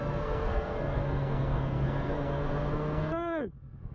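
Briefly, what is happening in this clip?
Triumph Street Triple 765 RS inline three-cylinder engine running steadily at cruising revs, heard from the rider's helmet camera with wind noise over it.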